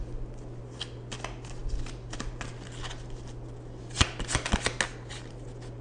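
Tarot cards being shuffled by hand: a run of quick card snaps and flicks, with a louder, denser flurry about four seconds in.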